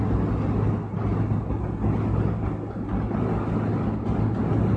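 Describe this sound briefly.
Car engine and tyre noise heard from inside the cabin while driving, a steady low hum over road rumble that holds level throughout.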